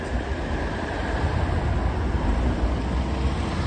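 Large truck's diesel engine running with a deep low rumble. It grows louder about a second in as a car drives past close by.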